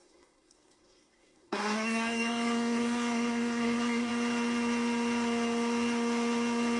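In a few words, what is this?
mixer grinder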